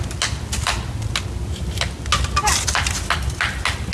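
Sharp, irregular clicks and crackles close by, two or three a second, over a low rumble.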